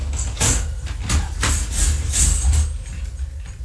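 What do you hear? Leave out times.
Wire exercise-pen panels being shifted by hand.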